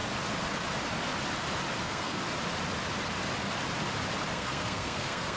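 Muddy floodwater rushing and churning through a creek channel in a loud, steady, unbroken rush: a flash-flood torrent.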